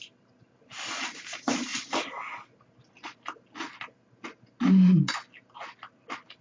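Close-miked chewing of a crisp wafer ice-cream cone: a scatter of small crunches and mouth clicks, with a stretch of breathy noise a second or two in. About four and a half seconds in, a short loud vocal sound stands out.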